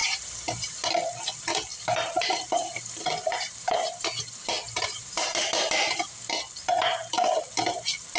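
Blended chili paste sizzling in hot cooking oil in a frying pan. A metal spoon scrapes and taps the paste out of a blender jug, making frequent clicks and short scrapes over the steady sizzle.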